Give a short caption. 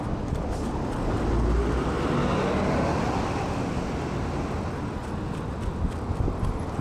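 Road traffic on a city street heard from a moving bicycle.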